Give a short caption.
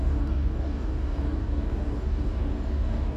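Heavy diesel engines of an asphalt paver, a dump truck and a passing road roller running with a steady low rumble.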